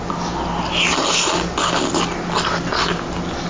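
Biting into and chewing a slice of grilled zucchini close to the microphone: a small click at the start, then several short, wet chewing bursts from about a second in.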